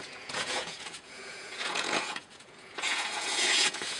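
Sheet of paper rustling and scraping as a Glock FM 78 knife blade is drawn through it in several strokes, the longest about three seconds in, with a sharp click near the end. It is a paper-slicing test of how much edge is left after about 200 cuts, and the dulled blade only bites partway along.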